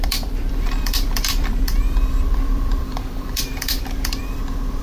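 Light clicks and taps, about eight scattered over a few seconds, from fingers pressing the soft-touch front buttons of a Sony WM-EX674 cassette Walkman and handling its metal case.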